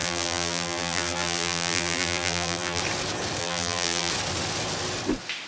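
Rain beating on a moving van's windshield and roof, heard inside the cabin over the steady rumble of tyres and engine on the highway. A few faint ticks of drops come through. The sound cuts off with a brief thump shortly before the end.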